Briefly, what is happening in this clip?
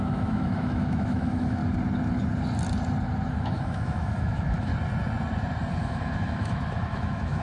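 An engine running steadily at a low pitch.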